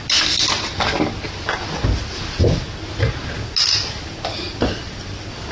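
About ten irregular light clicks and knocks of kitchen items being handled on a counter, as a milk carton is picked up and brought to a plastic blender jug. The sharpest click comes near the start and another a little after halfway.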